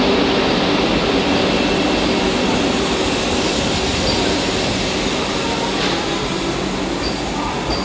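Vande Bharat Express electric multiple-unit train running along the platform: a steady rumble of wheels on rail with a low motor hum, growing gradually quieter.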